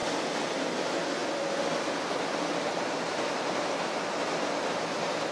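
Steady rushing noise from a 500 series Shinkansen train standing at a station platform with its doors open, with faint steady hum tones underneath.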